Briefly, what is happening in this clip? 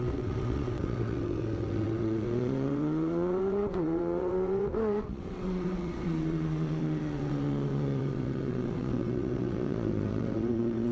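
MV Agusta F3 three-cylinder sport bike engine heard from the rider's seat, revving up and easing off through the gears. Its pitch climbs and falls several times.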